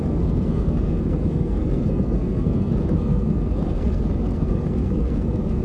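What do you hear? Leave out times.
Steady jet-engine rumble of an Airbus A320 rolling on the ground, heard inside the cabin, with a thin steady whine above it and no build-up in power.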